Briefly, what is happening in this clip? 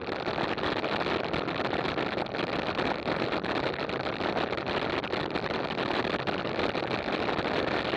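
Wind rushing over an action camera's microphone while riding at speed.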